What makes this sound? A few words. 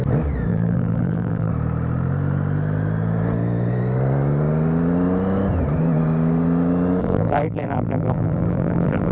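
motorcycle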